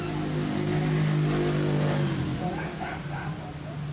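A motor vehicle's engine passing close by, a steady-pitched drone that swells to a peak about one and a half seconds in and fades away within the next second.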